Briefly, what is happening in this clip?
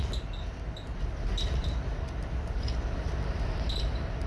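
Cabin noise of a bus driving along: a steady low rumble with scattered rattles and clicks, and a few brief high squeaks.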